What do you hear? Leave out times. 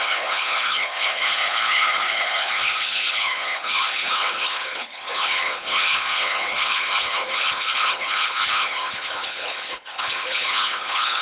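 Angle grinder with a thin cutting disc cutting into the steel of a knife blank, its whine wavering up and down in pitch as the disc bites the metal.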